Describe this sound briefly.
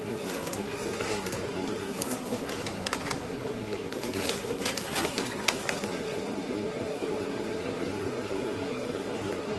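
A steady low machine hum.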